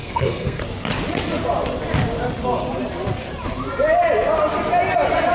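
Futsal ball being kicked and bouncing on a hard court floor: about five sharp thuds over the first three seconds. Then loud shouting voices in the last two seconds.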